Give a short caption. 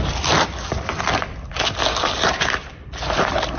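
Green painter's tape being peeled off a wooden chair seat and crumpled in the hands: a run of irregular crackling rips.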